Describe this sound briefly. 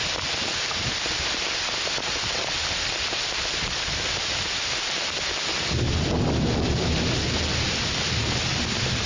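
Steady rain hissing on forest leaves.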